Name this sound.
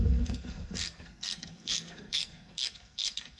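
ratchet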